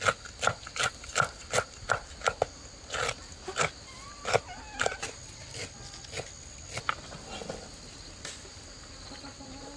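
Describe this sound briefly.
Knife chopping on a wooden cutting board.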